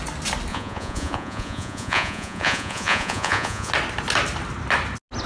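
Light, sharp clicks and small metallic clinks at an uneven pace of about two a second, from a dog being leashed and led out: its collar and leash hardware and its steps. The sound cuts out briefly near the end.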